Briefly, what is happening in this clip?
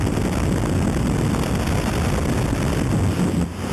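Loud wind rush buffeting the microphone during a skydive.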